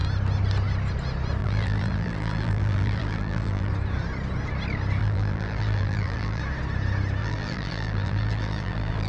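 A flock of seabirds calling continuously: many short, high, overlapping calls, over a steady low rumble.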